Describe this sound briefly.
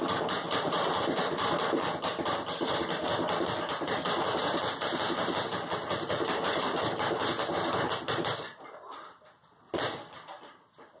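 Speed bag being punched in a fast, continuous rhythm, the bag rattling off its rebound board.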